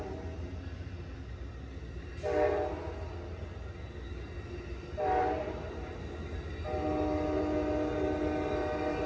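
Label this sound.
train horn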